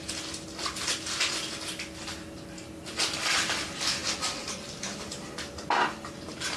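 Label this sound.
paper rustling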